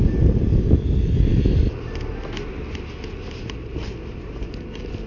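Outdoor street sound on a chest-mounted GoPro Hero4: a heavy low rumble of wind and traffic on the microphone for about two seconds, then an abrupt drop to quieter street ambience with scattered light clicks.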